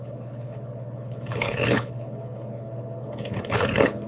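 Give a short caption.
Cardboard parcel being handled as a box cutter works at its packing tape.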